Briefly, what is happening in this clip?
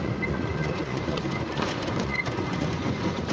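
Wooden roller coaster train rolling along its track: a steady low rumble of the wheels on the wooden track.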